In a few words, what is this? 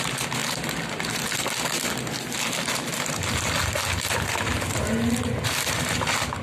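plastic bag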